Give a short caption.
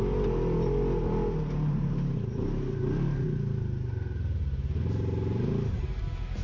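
Side-by-side UTV engine running under the rider, its revs rising and falling over and over on a steep dirt trail, with some clatter from the machine.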